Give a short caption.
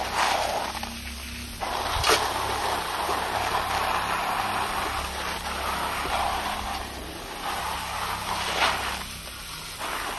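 Hose water spraying onto a plastic basket heaped with freshwater pond snails while a hand rubs through them, the shells rattling against each other, with a few sharp clicks. The snails are being washed clean of algae.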